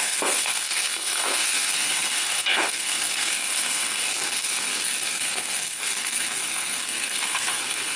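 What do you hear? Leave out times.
Chopped onion and green chilli frying in oil in a metal kadai on a gas burner, a steady sizzle throughout.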